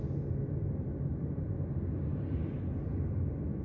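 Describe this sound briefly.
Steady low rumble of a car's road and engine noise heard from inside the cabin while driving at a steady speed.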